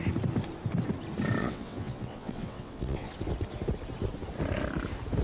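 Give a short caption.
American bison herd on the move: irregular clatter and thud of hooves.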